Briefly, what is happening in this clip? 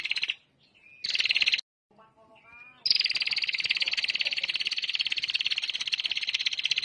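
Female prinia (prenjak) giving its rapid, buzzy 'ngetir' trill.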